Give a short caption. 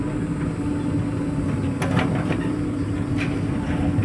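Heavy diesel machinery engine running steadily at constant speed, with a few sharp metallic clanks.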